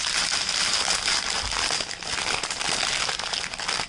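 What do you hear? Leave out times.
Plastic packaging being handled, crinkling and rustling with many small irregular crackles.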